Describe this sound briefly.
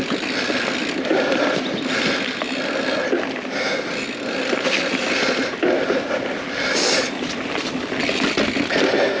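Mountain bike rolling fast along a dirt singletrack: steady tyre noise on the dirt, broken by frequent short rattles and knocks from the bike over the bumpy trail.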